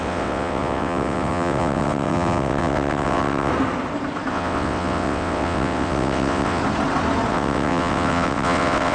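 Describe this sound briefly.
Bus engines running and pulling away, their pitch rising and falling through the gears.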